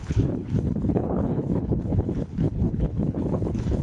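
Wind buffeting the microphone: a loud, uneven low rumble that rises and falls.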